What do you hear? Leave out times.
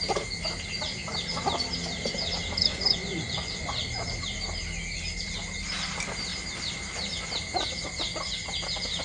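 Chickens clucking while they peck scattered rice off concrete.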